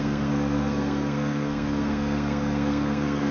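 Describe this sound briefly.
Pterodactyl Ascender II ultralight's two-stroke engine running steadily at a constant speed, with a dull hiss over its hum.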